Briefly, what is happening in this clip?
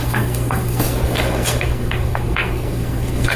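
Plastic water bottle handled and drunk from: scattered small clicks and crinkles.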